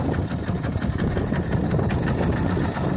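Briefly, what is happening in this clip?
Small fishing boat's engine running steadily under wind and water noise, with a few brief rattling clicks.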